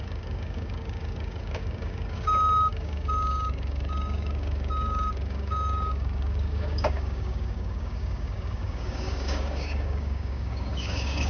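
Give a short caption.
Clark forklift's propane engine running.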